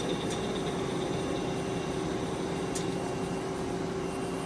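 Mori Seiki SL-200 CNC lathe running with its spindle turning at about 500 RPM, a steady hum with a constant mid-pitched tone and a faint high whine, while the tool takes a very light facing pass across the part. A few faint ticks sound over the hum.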